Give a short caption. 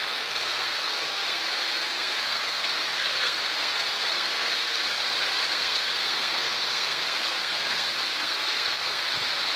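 Heavy rain falling steadily, an even hiss with a few faint low thuds scattered through it.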